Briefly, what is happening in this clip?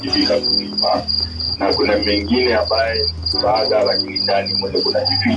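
A cricket chirping in a steady, high-pitched pulsing trill, over voices talking.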